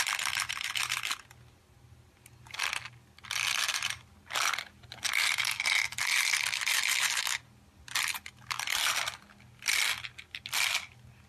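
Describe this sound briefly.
M&M's candies clattering and rattling against a hollow plastic toy shark as it is jostled about, in irregular bursts with short pauses between them.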